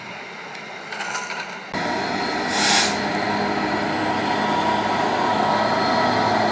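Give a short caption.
A Class 66 diesel locomotive with a train of tank wagons approaching, its EMD two-stroke engine and wheel noise growing steadily louder.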